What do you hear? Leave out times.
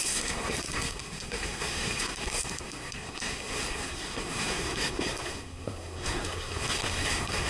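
Spinning reel being cranked and the rod handled in a kayak: scattered light clicks and knocks.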